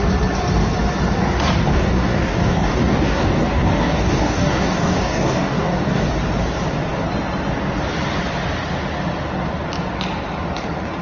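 Hokuso Railway 7260 series electric train pulling out of the station. A motor whine rises in pitch as it accelerates, ending about half a second in, over the rumble of the wheels on the rails, which slowly gets quieter as the train moves away. There is a sharp click about one and a half seconds in and a few more near the end.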